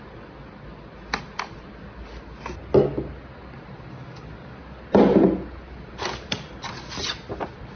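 Scattered taps, knocks and short scrapes of objects being handled, with two louder thumps about two and a half and five seconds in.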